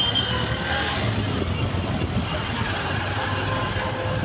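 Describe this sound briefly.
Engines of several vehicles in slow-moving road traffic running steadily, with a low rumble.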